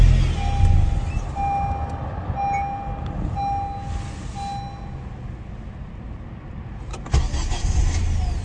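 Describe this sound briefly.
Honda Accord start attempt: the engine cranks and catches briefly.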